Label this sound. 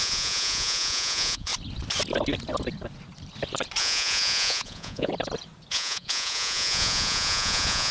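drill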